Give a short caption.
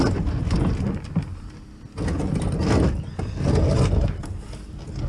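Large metal refrigerator being tipped and shifted on pavement.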